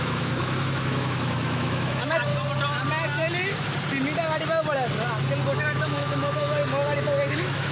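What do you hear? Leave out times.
John Deere tractor's diesel engine running steadily as it pulls a puddling implement through a flooded paddy field, a constant low drone, with a man's voice talking over it on and off.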